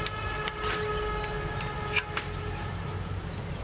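A steady, level horn-like tone with overtones holds for about three seconds from the start, over a continuous low rumble, with a few faint clicks.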